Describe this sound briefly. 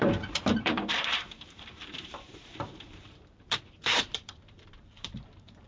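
Hands-on work with housewrap and window flashing.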